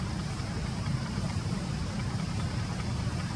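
Steady outdoor background noise: a low rumble with an even hiss above it and no distinct event.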